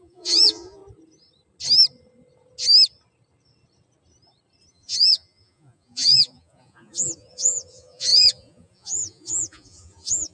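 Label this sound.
sunbird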